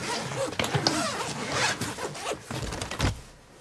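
A soft suitcase's zipper being pulled open, then fabric rustling and a few soft thumps as clothes are lifted out of the case.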